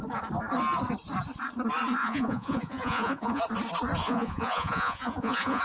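Mixed flock of domestic geese and ducks calling constantly while feeding, geese honking over the ducks' quacking.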